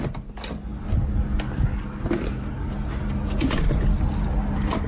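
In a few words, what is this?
keys, car engine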